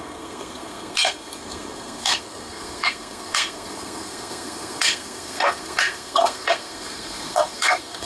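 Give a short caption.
Sliced onions and tomatoes sizzling in a metal kadai while a steel spoon stirs them.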